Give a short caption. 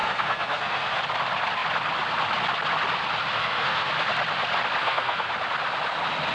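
Fairey Rotodyne running on the ground with its rotor turning: loud steady jet noise from the tip-jet rotor and engines.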